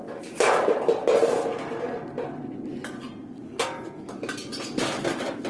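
Metal trash can clanking as trash is thrown in. One loud clank comes about half a second in and rings on, and a few lighter knocks and rattles follow near the end.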